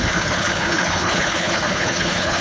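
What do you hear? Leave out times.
Amazone PH1250 mower tractor's engine running steadily at idle.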